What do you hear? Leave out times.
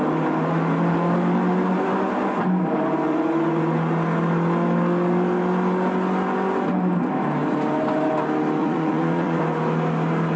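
Mazda race car's engine heard from inside the stripped cockpit at racing speed.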